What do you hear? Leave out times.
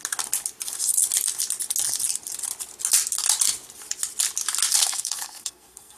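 Thin plastic packaging of a toy surprise-egg capsule being peeled and crinkled by hand, in irregular bursts of crackling and tearing with short quiet gaps.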